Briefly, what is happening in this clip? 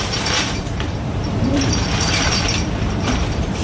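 Plastic blister packs of metal spoon lures rustling and clinking as they are handled and hung on metal pegboard hooks.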